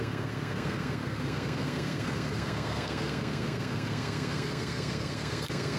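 Steady low engine rumble at an even level, with a short sharp click near the end.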